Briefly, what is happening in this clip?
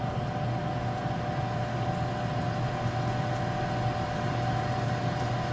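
Air fryer 360 countertop oven running on its rotisserie setting: a steady hum with a constant mid-pitched whine from its convection fan and spit motor.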